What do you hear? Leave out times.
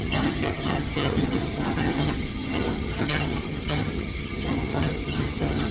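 1921 Paul Frot Corpet-Louvet 0-4-0 tank steam locomotive hissing steam.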